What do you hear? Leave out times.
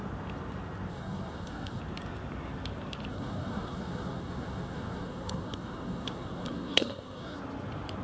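Small metal clicks and ticks of a screwdriver bit driving a small screw into the back of a folding knife's handle.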